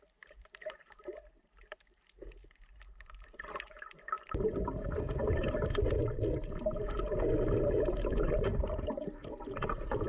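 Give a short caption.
Underwater water noise picked up by a submerged camera.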